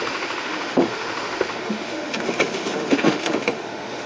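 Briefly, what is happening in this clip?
Crunching and clattering on a gravel-and-rock shore as a loaded canoe on a small two-wheeled cart with baby-carriage wheels is brought to a stop.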